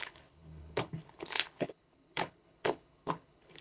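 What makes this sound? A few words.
slime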